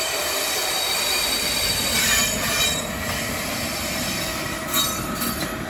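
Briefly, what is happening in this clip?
Railway locomotive rolling slowly through station trackwork, with a steady rumble.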